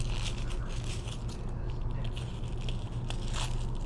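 Paper and cardboard packaging crinkling and rustling in irregular crackles as a hand rummages in a box.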